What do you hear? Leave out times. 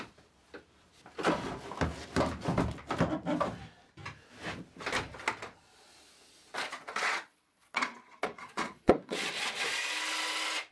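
Workshop sounds of tools and parts being handled, a hedge trimmer among them: many short knocks, clatters and rubs.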